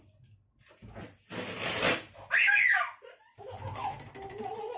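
People laughing, with a breathy burst of laughter about one and a half seconds in and a loud high squeal just after, then softer laughing voices.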